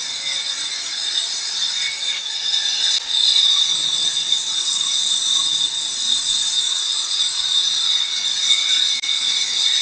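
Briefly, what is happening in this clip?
Large band saw ripping planks of timber: a steady, high-pitched hiss of the blade cutting through wood, which dips briefly a few times.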